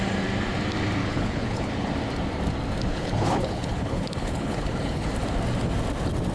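Steady rushing noise of wheels rolling over the ground, with wind on the microphone, as the dog and its wheeled rig move along.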